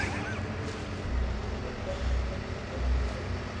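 Tractor diesel engine running, heard from inside the cab as a low rumble that swells and eases.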